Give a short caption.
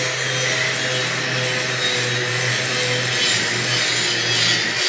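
Angle grinder abrading rust off steel, a continuous harsh grinding with the motor's steady whine.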